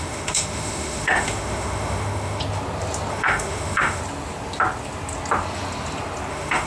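A wooden spoon stirring chunky soup ingredients in a Crock-Pot slow cooker, knocking against the crock about seven times at uneven intervals.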